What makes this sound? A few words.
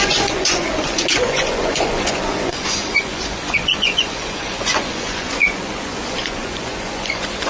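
chicken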